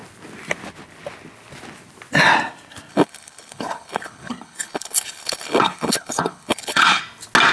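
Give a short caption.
A metal strip being hammered over a round bar held in a bench vise to bend it.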